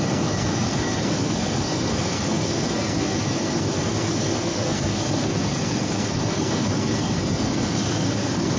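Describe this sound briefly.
Codimag Viva 340 label printing press running steadily: a continuous mechanical din with a steady high whine.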